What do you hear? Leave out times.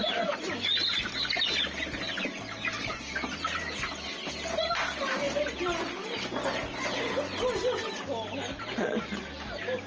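A basketful of young cockerels crammed into a woven bamboo carrier, clucking and squawking in many short, overlapping calls.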